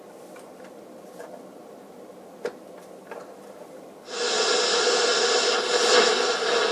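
General Electric 7-4612BK clock radio being switched to AM: a few faint clicks from its controls, then about four and a half seconds in its speaker suddenly comes on with loud AM static, a hiss laced with steady interference tones, as the dial is tuned.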